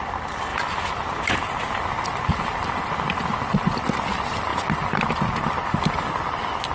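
Wood fire crackling in the base of a stainless storm kettle: a steady hiss with sharp pops and ticks scattered through, the two loudest close together about four and a half seconds in.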